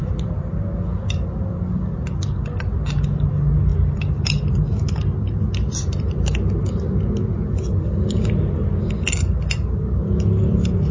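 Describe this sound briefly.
Metal parts of a vintage Century electric fan motor being handled: scattered light clicks and taps as the motor body and its gear cover are turned and fitted.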